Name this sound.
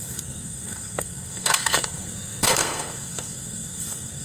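toy gun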